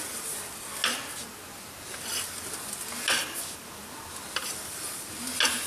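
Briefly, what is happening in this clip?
Large open-end wrench clicking on the nut of a cylinder-liner puller as a liner is drawn out of an Isuzu engine block.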